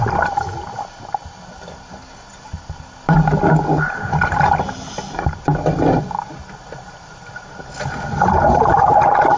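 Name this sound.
regulator bubbles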